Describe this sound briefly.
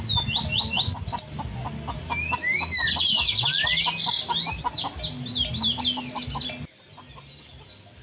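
Small birds chirping in quick sweeping notes over lower clucking from chickens.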